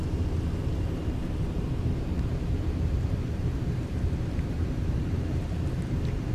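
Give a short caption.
Steady low rumble of wind buffeting the microphone outdoors.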